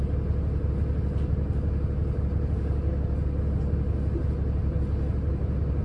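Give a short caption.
City bus standing with its engine idling: a steady low rumble with a constant hum, heard inside the passenger cabin.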